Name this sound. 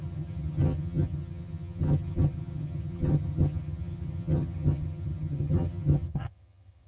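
throbbing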